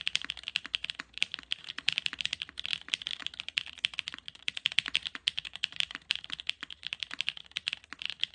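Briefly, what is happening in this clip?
Continuous fast typing on a Keycult No.1 Rev.2 TKL mechanical keyboard, gasket-mounted with a polycarbonate half plate and no sound dampening, fitted with lubed and filmed Creamwick linear switches (Jwick Black housings, Cream stems), a Cherry MX Black spacebar and CRP keycaps. Dense, rapid keystroke clacks.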